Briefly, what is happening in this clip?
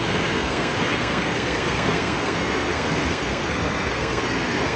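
Steady rushing of a flood-swollen creek, brown whitewater churning over its bed after heavy rain.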